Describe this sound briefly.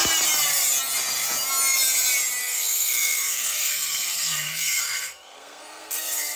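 Angle grinder cutting into the steel spring perch of a strut clamped in a vise, trimming it so an air bag will fit. Its motor pitch sags under load and climbs again as the disc is eased off, over several passes with short lulls between.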